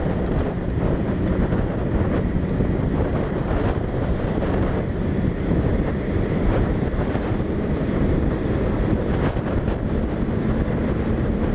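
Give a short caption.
Motorcycle cruising on a highway: a steady engine drone under heavy wind rush on the microphone.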